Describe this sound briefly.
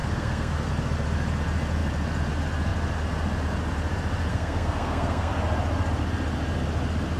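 2002 GMC Sierra 3500 box truck's 6.0-litre gasoline V8 idling steadily, a constant low hum.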